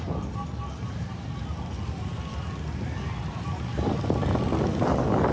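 Wind buffeting the microphone of the SlingShot capsule's onboard camera as the capsule moves through the air, a steady low rumble that swells into a louder rushing noise about three and a half seconds in.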